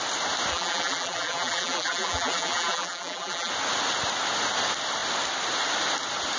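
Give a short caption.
Steady rain falling on wet concrete and ground, an even hiss.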